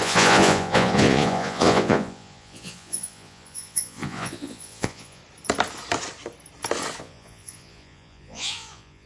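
Loud rustling and scuffling for about two seconds, then scattered light knocks and rustles as a ginger cat moves about and plays with a jute rope. Near the end comes one short meow that rises in pitch.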